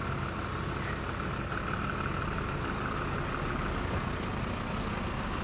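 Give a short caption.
Scania semi-truck's diesel engine running as the truck pulls slowly past and turns, a steady low rumble with a faint high whine over it.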